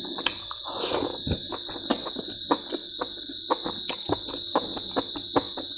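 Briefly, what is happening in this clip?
Insects chirring in a steady high-pitched drone, with close-up chewing: many small wet clicks and smacks.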